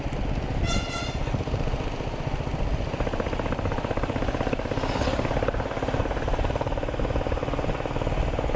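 Royal Enfield Bullet 350's single-cylinder engine running steadily as the motorcycle rides along the road. A short vehicle horn toot sounds about half a second in.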